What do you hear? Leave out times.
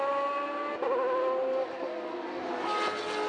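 Boss GP single-seater race cars' engines at high revs. The pitch climbs steadily.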